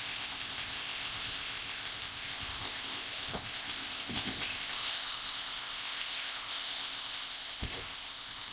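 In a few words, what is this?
frying shrimp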